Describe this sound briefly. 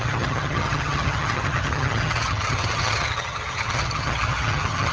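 Vehicle engine running steadily while moving along a road, with low wind rumble on the microphone and a thin high whine that wavers in pitch.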